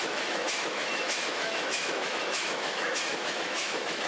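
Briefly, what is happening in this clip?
Machinery running steadily.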